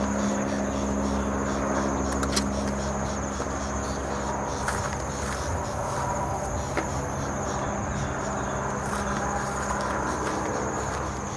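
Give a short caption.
Insects calling steadily in one high, continuous tone.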